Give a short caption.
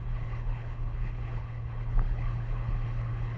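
Boat engine running at a steady cruising pace with an even hum, over water rushing past the hull and wind buffeting the microphone.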